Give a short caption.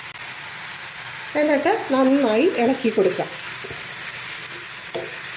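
Wooden spatula stirring diced chayote and grated coconut in a hot nonstick kadai over a steady sizzle. The stirring comes in three spells of wavering, squeaky scraping.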